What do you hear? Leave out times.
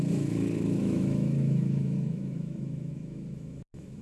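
A motor vehicle passes by.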